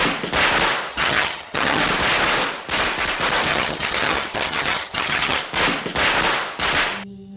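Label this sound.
firecrackers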